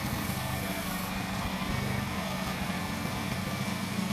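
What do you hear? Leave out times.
Large bandsaw mill, powered by a lorry engine, running as a teak log is fed through the blade: a continuous engine drone under the saw's noise.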